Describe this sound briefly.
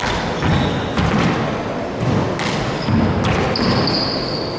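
Handball rally.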